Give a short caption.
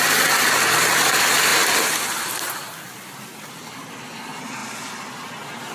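1992 Toyota 4Runner driving through deep mud: the engine runs steadily under load while the tyres churn through the mud. It comes in several stretches split by three brief cuts, with two quieter spells.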